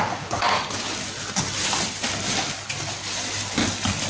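Sharp plastic clacks as vacuum-cleaner parts, the hose and floor brush, are handled and set down on a tile floor: two in the first second, then lighter knocks toward the end.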